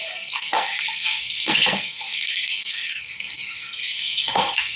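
A hand mixing chicken pieces into a wet yogurt, oil and masala marinade in a steel bowl: wet squelching and sloshing, with a few sharper knocks, one about a second in, two close together near two seconds and one near the end.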